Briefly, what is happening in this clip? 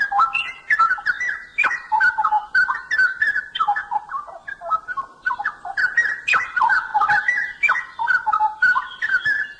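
Straw-headed bulbul (cucak rawa) singing continuously in full voice, a dense run of rapid whistled phrases.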